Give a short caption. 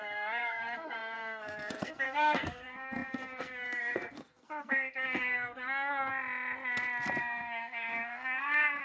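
A person's voice drawn out in long, quavering wordless wails.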